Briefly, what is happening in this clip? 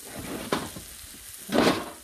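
Tri-tip steaks searing on a Blackstone flat-top griddle, a steady fat-and-juice sizzle of the final sear. A few sharper sounds cut through it now and then.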